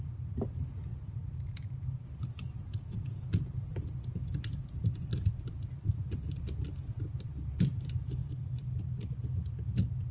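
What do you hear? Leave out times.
Light, irregular clicks and taps of hands handling small plastic kit parts and wires.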